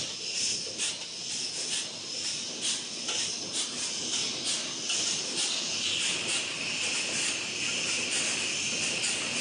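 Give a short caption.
A cold heading machine (bolt former) running in production: a steady stream of sharp clattering strokes over a continuous hiss.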